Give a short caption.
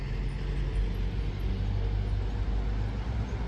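Street traffic.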